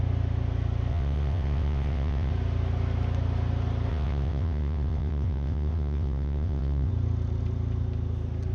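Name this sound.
car engine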